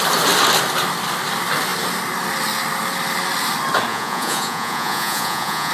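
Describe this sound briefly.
John Deere 892E LC tracked excavator running while its bucket tears into a wood-frame house: a steady machine noise with repeated cracks and crashes of splintering timber and falling debris.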